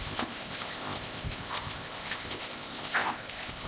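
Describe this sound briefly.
Flat noodles with bean sprouts and chives sizzling in a large wok as two metal ladles stir and toss them: a steady frying hiss with scattered scrapes and clicks of metal on the wok.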